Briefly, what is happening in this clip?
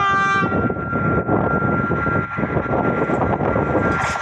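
Bombardier Traxx electric locomotive of RENFE class 253 sounding its horn in several blasts, the pitch changing between them, as it approaches with a freight train.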